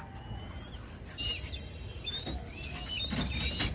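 Several birds chirping in short, high, overlapping calls that start about one and a half seconds in and grow busier, over a low steady rumble.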